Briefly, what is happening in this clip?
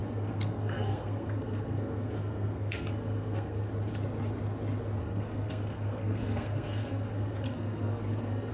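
Wet, squishy sounds of rice and curry being mixed and squeezed by hand on a steel plate, with chewing and scattered small clicks, over a steady low hum.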